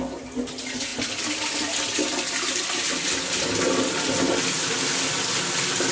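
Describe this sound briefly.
Armitage Shanks Magnia low-level cistern flushing a Twyfords Classic pan. After a faint steady hum.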